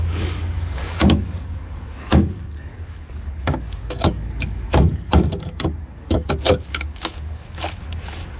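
Claw hammer knocking on the rusted steel sill of a Talbot Express campervan, testing how rotten it is. Several sharp knocks, the loudest about one, two and five seconds in, then a quicker run of lighter taps and crunches as the claw picks at the corroded metal.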